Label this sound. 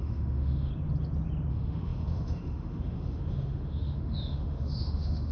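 blue jay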